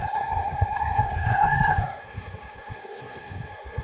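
A rooster crowing once: a single drawn-out call a little over two seconds long that wavers in pitch and drops off at the end.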